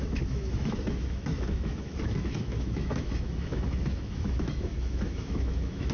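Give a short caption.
Passenger coaches rolling past, their wheels clicking irregularly over the rail joints over a steady low rumble.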